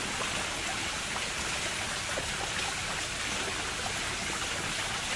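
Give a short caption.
Steady rushing, hissing water sound that holds unchanged throughout.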